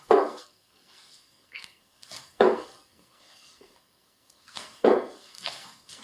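Three darts thudding into a dartboard one after another, about two and a half seconds apart.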